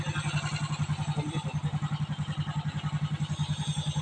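Rebuilt Suzuki Raider J's four-stroke engine idling steadily, with quick, even exhaust pulses. It runs freshly rebuilt with a new camshaft, rocker arms and piston, with no abnormal engine noise.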